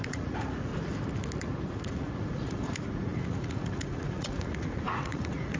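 Dwarf hamster nibbling a piece of food: quick, irregular, tiny crunching clicks over a low steady hiss.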